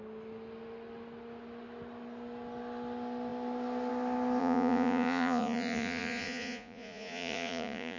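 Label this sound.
motorcycle exhaust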